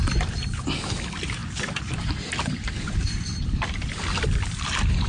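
Wind buffeting the microphone and water lapping and slapping against a small outrigger canoe, with scattered light knocks from the boat.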